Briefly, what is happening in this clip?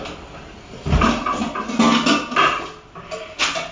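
Metal pots and pans clanking and clattering as they are shifted around while a cooking pot is taken out, in a series of irregular knocks with short metallic ringing.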